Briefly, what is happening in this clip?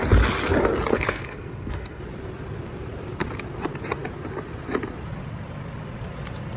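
Loose screws and small hardware rattling and sliding inside a Milwaukee Packout plastic organizer as the case is tipped over, with a couple of knocks and a heavy thud as it lands on the table. A few light plastic clicks follow.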